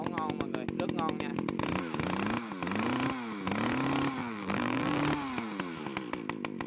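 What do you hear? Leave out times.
Ryobi ES-3035 30 cc two-stroke chainsaw running at idle on a test start.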